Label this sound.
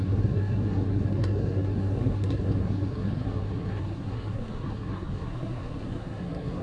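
turboprop airliner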